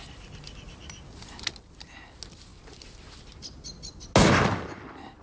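A few faint clicks as a heavy pistol is handled, then a single sudden bang about four seconds in, dying away over about half a second.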